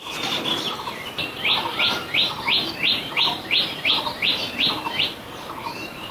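A bird calling in a fast, even series of about a dozen short rising chirps, around three a second, after a few softer chirps at the start.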